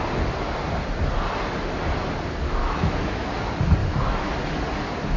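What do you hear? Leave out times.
Steady rushing noise, like air across a phone's microphone, with a few faint low thumps of feet and knee landing on a rubber gym floor during barbell walking lunges.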